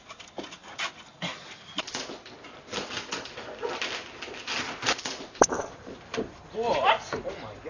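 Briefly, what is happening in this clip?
Gift-wrapping paper crackling and tearing as a wrapped box is gripped and wrestled with. A few separate knocks and rustles come first.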